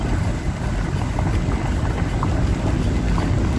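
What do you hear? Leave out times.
Pickup truck towing a boat on its trailer slowly over gravel: a steady low rumble with wind buffeting the microphone and a few small clicks and rattles.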